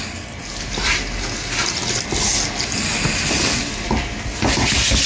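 Water poured in a thin stream from a plastic jug into a metal bowl of maida flour while a hand squishes and mixes it into wet parotta dough, with a few short knocks near the end.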